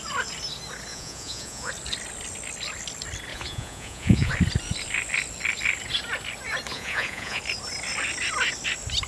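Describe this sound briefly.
Pondside evening chorus: many birds chirping and calling, with frogs calling among them, over a thin, high trill that keeps starting and stopping.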